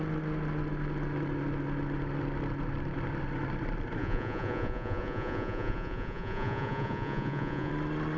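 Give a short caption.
2003 Yamaha R1's 998 cc inline-four engine running hard on track, with a steady rush of wind.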